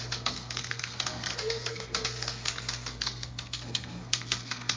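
Fast typing on a computer keyboard: irregular key clicks, several a second, over a steady low hum.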